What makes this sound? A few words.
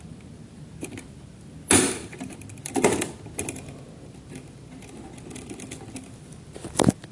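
toy washing machine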